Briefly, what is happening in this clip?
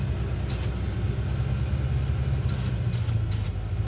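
Polaris Ranger UTV engine running steadily as it drives over snow, a deep continuous drone.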